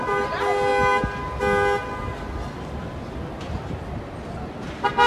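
Two-note car horn honking over city street traffic: a long honk of about a second, a short one right after, then a quick run of short toots near the end.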